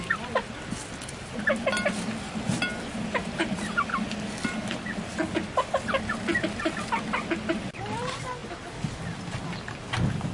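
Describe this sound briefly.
Domestic hens clucking, a long irregular run of short clucks.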